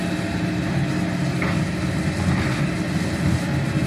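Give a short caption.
Hitachi Zaxis 210F excavator's diesel engine running steadily as it digs and swings.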